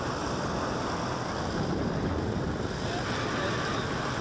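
Paramotor engine and propeller running steadily in flight, heard through heavy wind noise on the microphone.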